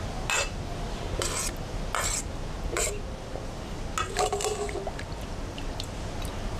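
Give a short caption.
Scattered small drips of pickling brine and light clinks around a glass jar, single sharp ticks at irregular intervals with quiet gaps between them.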